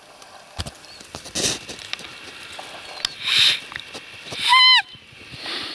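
One short, loud, whistle-like call about four and a half seconds in, held level and then dropping sharply in pitch at its end. Soft breathy rustles and a few faint clicks come and go around it.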